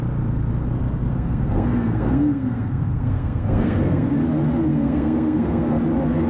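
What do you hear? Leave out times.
Bajaj motorcycle engine running under way as it is ridden.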